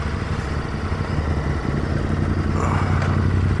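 Ducati Multistrada V2S's 937 cc L-twin engine idling steadily. Another motorcycle comes in near the end and the sound gets louder.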